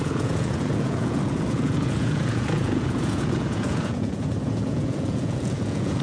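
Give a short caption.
A pack of enduro dirt bikes riding past at low speed, many engines running together in a steady, loud, dense exhaust noise.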